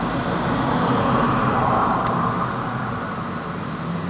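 Steady background rumble and hiss with no clear event, swelling for a couple of seconds and then easing.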